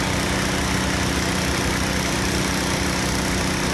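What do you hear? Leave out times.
Engines running steadily at idle: a constant drone with a low hum and an even hiss over it, unchanging throughout.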